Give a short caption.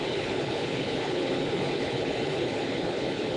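Steady jet engine and rushing air noise heard from inside an aircraft in flight.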